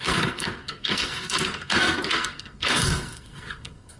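Horizontal window blinds being raised by hand, the slats clattering in four separate pulls that fade out near the end.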